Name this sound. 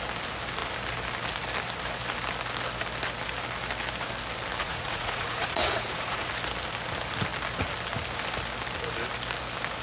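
wiffle ball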